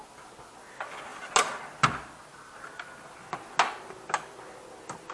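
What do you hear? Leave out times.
Steel drawers of a Craftsman tool chest being shut and pulled open.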